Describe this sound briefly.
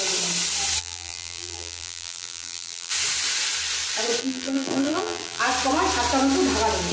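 Fresh fenugreek (methi) leaves sizzling in hot oil in a kadai, stirred and turned with a metal spatula.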